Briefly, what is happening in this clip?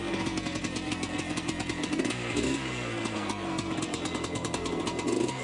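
1979 Yamaha IT 250's two-stroke single-cylinder engine running as the bike is ridden.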